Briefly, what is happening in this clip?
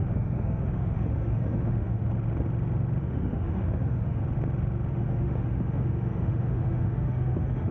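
Sport motorcycle engine running steadily at freeway cruising speed, under an even rush of road and wind noise.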